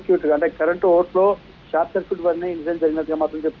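Continuous speech only: a news reporter talking in Telugu, with a thin, narrow sound like a voice over a phone line.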